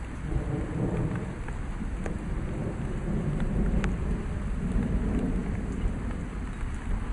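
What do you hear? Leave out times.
Steady rain from a thunderstorm.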